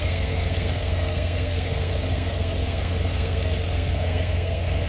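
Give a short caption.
Semi-truck's diesel engine idling steadily, a constant low rumble heard inside the sleeper cab.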